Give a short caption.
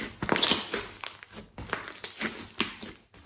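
Glossy slime mixed with foam beads and clay being pressed, stretched and folded by hand: crackling, crinkly squishing in irregular bursts with short quiet pauses between handlings.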